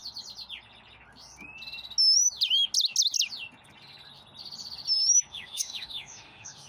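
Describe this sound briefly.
Yellow-fronted canary (green singer) singing.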